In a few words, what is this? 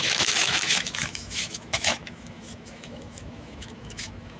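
plastic bag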